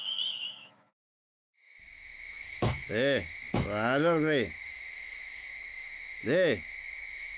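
A pulsing high-pitched night chorus trill that cuts off about half a second in. After a short silence, a steady high ringing drone sets in, with several wavering calls that rise and fall in pitch and two sharp clicks.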